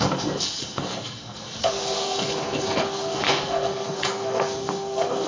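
Canon iP90 inkjet printer running its printhead cleaning cycle: a steady motor hum that starts about two seconds in, with scattered mechanical clicks and ticks from the mechanism.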